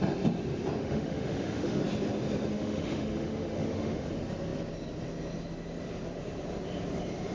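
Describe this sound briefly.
Stockholm Metro C14 train pulling out of a station, heard from inside the car.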